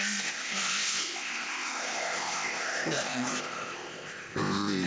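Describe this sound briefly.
Motocross dirt bike engines revving up and down repeatedly as they are ridden hard round a dirt track, the pitch rising and falling with each burst of throttle.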